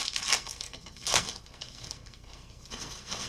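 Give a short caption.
A baseball card pack's wrapper being torn open and crinkled.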